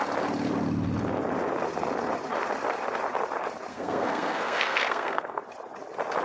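Motorcycle riding with heavy wind rushing over the microphone. The engine's note is heard for about the first second, then fades under the steady wind noise.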